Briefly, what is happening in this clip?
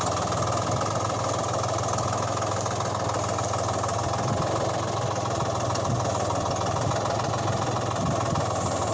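Tractor engine running steadily at idle, with a few brief low thumps.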